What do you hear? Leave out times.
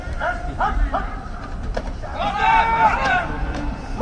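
Men's voices shouting on an American football field as a play is run: several short calls.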